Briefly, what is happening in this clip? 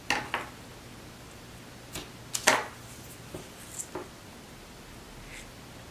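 Paper and double-sided adhesive tape being handled on a craft mat: a scatter of short rustles and taps.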